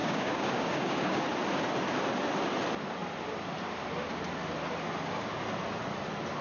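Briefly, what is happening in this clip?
Loud, steady rushing of a flooded river pouring over a road.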